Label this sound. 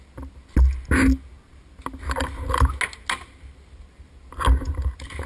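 paintball marker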